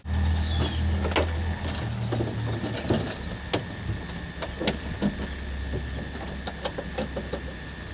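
Light clicks and taps of hands working on a Piper Pacer's engine cowling and propeller during a preflight check, over a steady low hum. There is one sharp click about one and a half seconds in and a quick run of small clicks near the end.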